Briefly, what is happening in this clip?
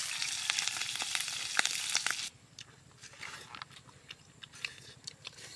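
Marinated chicken legs sizzling and crackling as they fry in a pan.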